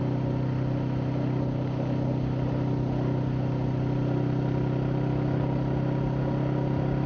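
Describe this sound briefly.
Honda CB500F's 471 cc parallel-twin engine through its stock exhaust, running at a steady cruise as heard from the bike.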